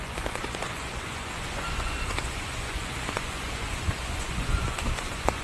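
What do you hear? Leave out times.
Rain falling steadily, an even patter with many separate drops tapping close by.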